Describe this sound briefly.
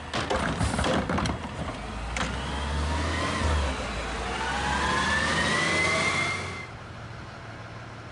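Front-loading garbage truck with a Curotto Can automated arm working at the curb: repeated bangs and clanks of carts and the can, with the engine revving in rising whines as the hydraulics work.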